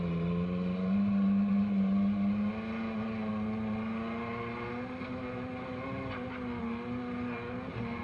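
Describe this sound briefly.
Dune buggy engine running hard over rough ground, heard from on board.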